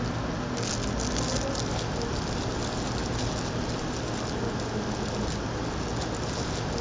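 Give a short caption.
Gloved hand mixing mayonnaise dressing into shredded imitation crab sticks in a stainless steel bowl: wet squishing and crinkling of a disposable plastic glove, with irregular clicks, over a steady low kitchen hum.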